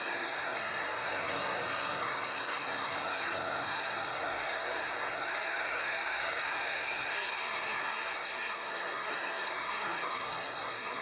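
Steady machine noise with a low hum, like an engine or motor running at idle; the hum fades about eight and a half seconds in.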